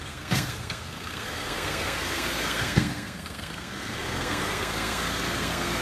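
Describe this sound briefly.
Kubota diesel engine running steadily.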